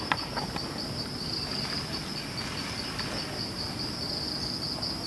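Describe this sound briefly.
Steady insect chorus, a continuous high, slightly pulsing trill.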